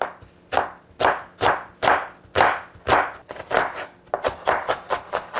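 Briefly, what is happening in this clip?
Chef's knife chopping an onion on a wooden cutting board.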